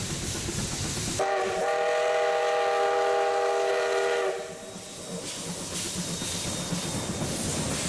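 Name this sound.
steam locomotive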